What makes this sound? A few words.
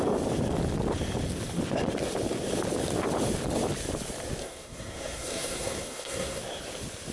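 wind noise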